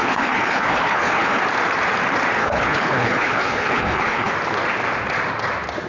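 Audience applauding, starting with a few sharp single claps, then steady clapping that dies away near the end.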